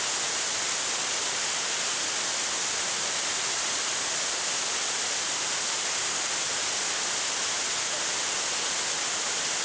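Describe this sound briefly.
Florence Falls waterfall: a loud, steady rush of falling water that never lets up.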